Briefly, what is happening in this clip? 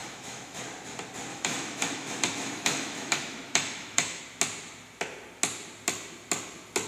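Hammer driving nails into the edge of a phenolic plywood panel.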